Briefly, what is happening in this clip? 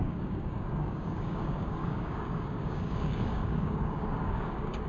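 A car driving at a steady speed, heard from inside the cabin: a steady low rumble of engine and tyres on the road.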